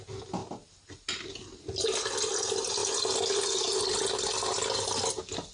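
Filtered water poured from a plastic filter jug into an electric kettle: a few light knocks first, then a steady stream of water filling the kettle from about one and a half seconds in, stopping shortly before the end.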